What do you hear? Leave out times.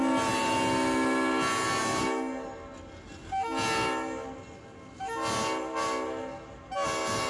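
EMD GP38 diesel locomotive running light passes close, its engine and wheels rumbling over the rail joints.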